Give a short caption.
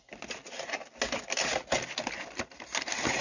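Clear plastic bag crinkling and rustling as it is handled, with small irregular clicks and taps.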